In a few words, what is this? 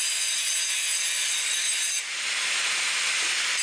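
hammer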